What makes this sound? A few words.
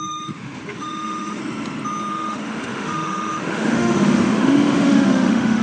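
garbage truck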